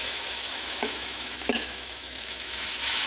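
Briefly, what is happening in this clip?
Dosa batter sizzling on a hot dosa tawa as it is ladled on and spread out in circles with the ladle.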